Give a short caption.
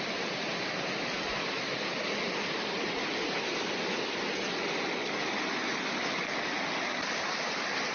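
Shallow rocky river rushing over boulders.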